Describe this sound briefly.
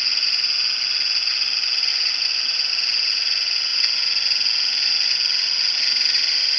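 Euler's disc made of polished tungsten carbide with a brass weight, spinning and rolling on a glass mirror: a loud, steady high-pitched ringing whir.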